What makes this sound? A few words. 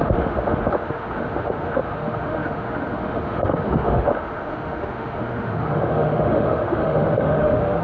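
water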